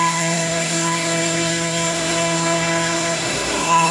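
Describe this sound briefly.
Haas CNC vertical mill's end mill cutting a solid aluminum block.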